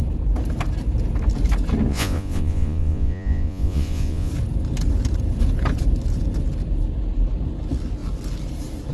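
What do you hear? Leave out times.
A van's engine and road noise heard from inside the cab while driving slowly, a steady low rumble with frequent small clicks and rattles.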